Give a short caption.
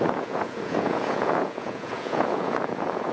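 Diesel engines of Hitachi Zaxis 200 hydraulic excavators and dump trucks running steadily under load while the excavators load the trucks, with a continuous clatter of soil and rock dropping into the steel truck beds.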